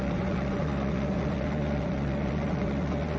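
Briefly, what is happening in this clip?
Atlas Copco XRVS 976 diesel portable air compressor running at a steady speed. It is a loud, even drone with a steady hum that does not change.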